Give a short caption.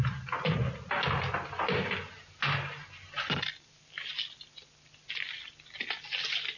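Footsteps.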